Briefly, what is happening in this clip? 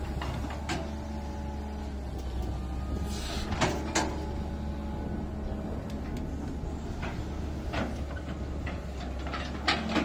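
Caterpillar 320C hydraulic excavator at work: its six-cylinder diesel engine runs steadily under load with a hydraulic whine.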